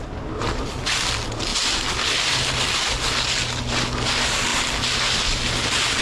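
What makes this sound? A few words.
footsteps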